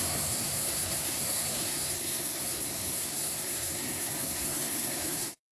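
Vertical CNC lathe running: a steady, even hiss with a low machine hum underneath, cutting off suddenly about five and a half seconds in.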